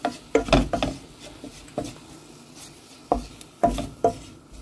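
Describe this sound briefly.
A spatula stirring and scraping flour into oil and softened spring onions in a non-stick frying pan, with irregular scrapes and taps against the pan over a faint sizzle: a roux being cooked, the flour still dry and crumbly rather than a paste.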